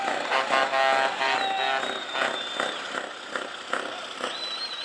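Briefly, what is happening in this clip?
Scania truck tractor unit driving slowly past at low speed, among crowd voices.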